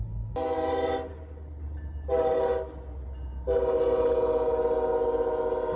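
Freight locomotive's multi-tone air horn sounding two short blasts and then one long held blast, a warning to a tractor-trailer stuck on the grade crossing ahead.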